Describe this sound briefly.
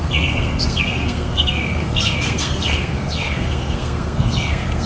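Outdoor ambience of birds chirping.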